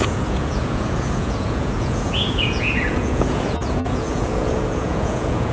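Steady high-pitched insect chorus, with a short run of about four bird notes stepping down in pitch about two and a half seconds in.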